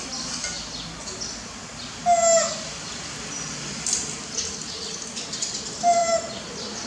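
Baby monkey giving short, high coo calls: two brief, slightly falling notes about four seconds apart.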